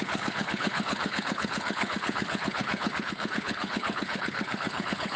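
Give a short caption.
Single-cylinder horizontal diesel engine of a mobile rice huller running steadily at idle, with an even, regular pulsing beat.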